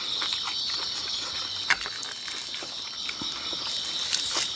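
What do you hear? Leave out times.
Crickets chirping steadily, with scattered close-up clicks and crunches of people eating: chewing kimchi and clicking chopsticks against dishes.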